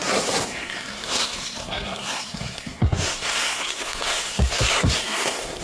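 Footsteps crunching and rustling through dry fallen leaves, with three dull thumps in quick succession a little past the middle.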